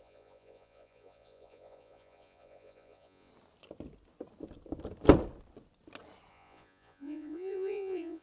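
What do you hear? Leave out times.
A faint trickle of liquid running into water.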